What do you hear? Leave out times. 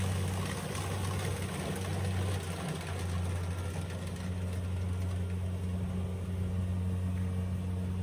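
Kubota rice combine harvester's diesel engine running steadily under load as it cuts and threshes rice, a loud low drone.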